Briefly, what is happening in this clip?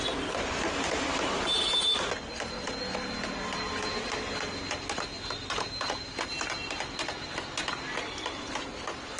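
A long metal blade repeatedly chopping and pounding watermelon flesh into pulp in a stainless steel pot.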